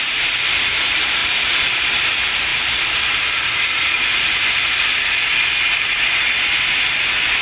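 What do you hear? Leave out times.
Steam locomotive CFL 5519 venting steam low around its cylinders and wheels while standing: a loud, steady hiss with no exhaust beats.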